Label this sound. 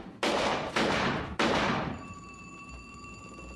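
pistol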